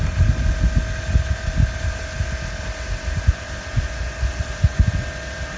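Electric hydraulic pump of a 1/14 metal RC mining dump truck whining steadily as the raised tipper bed is lowered, with low wind buffeting on the microphone.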